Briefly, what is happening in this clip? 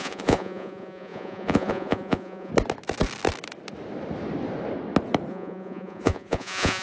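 Aerial fireworks going off in quick succession.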